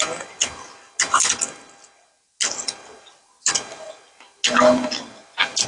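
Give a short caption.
Close-miked eating sounds: crunchy chewing and lip smacks from mouthfuls of green papaya salad and raw vegetables, heard as a string of sharp, irregular clicks.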